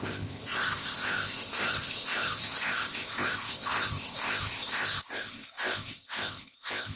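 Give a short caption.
Consul Cargo 8 kg top-loading washing machine running with a load of blankets.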